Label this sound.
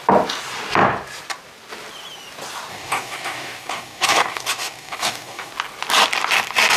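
baking paper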